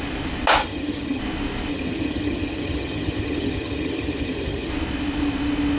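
A single sharp click about half a second in, over a faint steady low hum.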